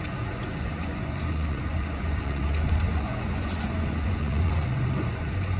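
The engine of a 1972 Ford Mustang Grande idling, heard close to its tailpipe as a steady low exhaust rumble that grows a little louder about one and a half seconds in.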